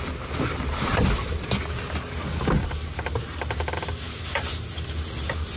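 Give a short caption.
Scattered knocks and thumps of a person climbing down into a small boat's wooden cabin and moving about in it.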